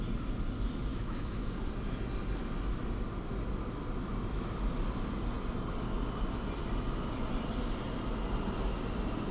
Haishan Station, New Taipei Cuty - In the station platform
In the station platform
Binaural recordings
Sony PCM D50 + Soundman OKM II